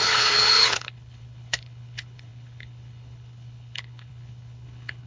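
A power tool's electric motor runs for about a second with a steady whine, then a few faint light clicks of small metal parts being handled on the dimmer switch.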